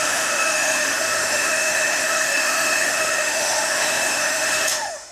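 Handheld craft heat tool running, a steady rush of blown air with a motor whine, drying alcohol ink and blending solution on a canvas. It is switched off with a click about four and a half seconds in and the whine falls away as the fan spins down.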